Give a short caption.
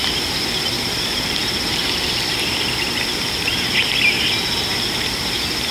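Steady high-pitched buzz of insects.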